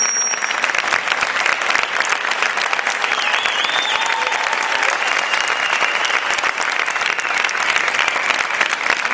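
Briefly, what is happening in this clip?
Audience applauding steadily.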